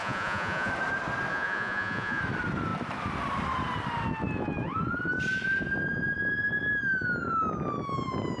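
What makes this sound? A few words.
siren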